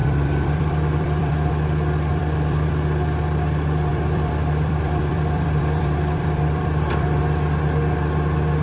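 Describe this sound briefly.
Diesel engine of a crawler logging tractor running steadily.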